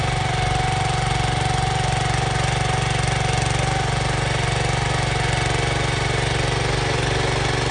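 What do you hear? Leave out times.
Small walk-behind power tiller's engine running steadily while its tines work the soil, with a constant hum.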